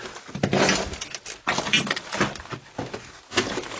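Irregular scuffs, crunches and knocks: footsteps and shuffling on the loose, crumbly rock of a mine floor.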